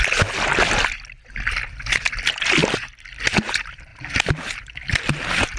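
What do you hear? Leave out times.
River water splashing and sloshing against a camera held at the surface while a man wades.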